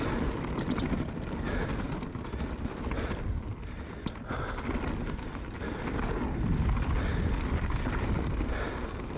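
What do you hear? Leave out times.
Mountain bike riding down a rough trail: tyres rolling over dirt and rock, with a steady low rumble and many small knocks and rattles from the bike.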